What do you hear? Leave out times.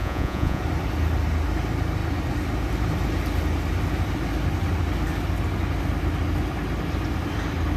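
Heavy diesel engine of a concrete mixer truck running steadily, the sound deep and heavy in the low bass.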